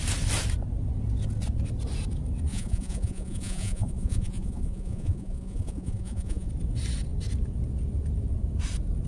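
Leafy ground vines rustling as they are pulled and handled by hand, stopping about half a second in, followed by a few scattered short rustles and scrapes, over a steady low rumble.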